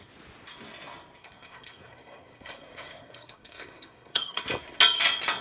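A chain latch on a steel pipe corral gate being worked: light metal clicks at first, then a loud rattling clatter of chain against the pipe, with a ringing tone, in two bursts near the end.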